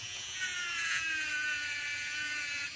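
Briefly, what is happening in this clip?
Handheld rotary tool whining at high speed while its spinning bit is worked against a cordless drill's motor armature and parts to clean them. Its pitch repeatedly dips and recovers under load.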